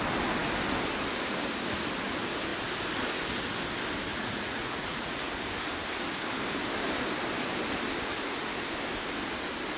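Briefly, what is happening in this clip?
Ocean surf washing over and around rocky ledges.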